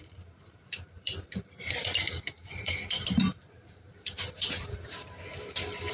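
Handling noises of a knife blade and steel cups on a measuring string: several short bursts of scraping and metal clinking a second or so apart, then a faint steady hum near the end.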